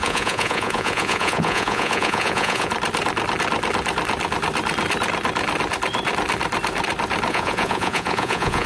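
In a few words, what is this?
model steam engine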